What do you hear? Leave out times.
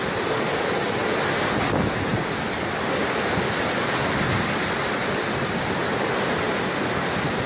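Storm wind and heavy rain, a steady loud rushing through thrashing trees, with wind buffeting the microphone.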